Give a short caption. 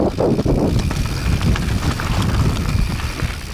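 Rocky Mountain 790 MSL mountain bike descending a rocky dirt trail: tyres rumbling and crunching over loose stones and dirt, with several louder, rougher stretches over the rocks.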